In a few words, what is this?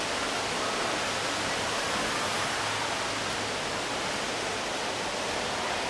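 waterfall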